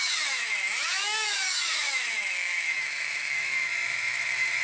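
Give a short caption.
Small nitro glow engine of a Tamiya TGX RC car running, settling to a steady idle between a dozen or so quick throttle blips that rise in pitch and drop back. It runs after a fuel-system overhaul.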